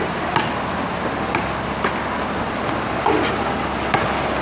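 Steady hiss from old camcorder videotape, with five sharp, irregularly spaced knocks or clicks.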